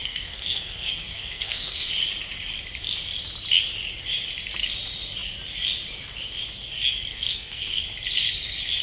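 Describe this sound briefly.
Dense night chorus of calling animals: high-pitched and unbroken, many calls pulsing and overlapping.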